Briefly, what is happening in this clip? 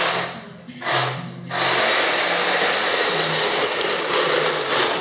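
Heng Long 1/16 RC tank's small electric drive motors and gearboxes whirring in stop-start spurts as it drives and turns on carpet, cutting out and starting again about a dozen times.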